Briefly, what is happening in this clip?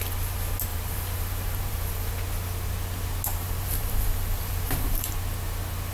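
A handful of sharp computer mouse clicks, about five spread out, over a steady low electrical hum.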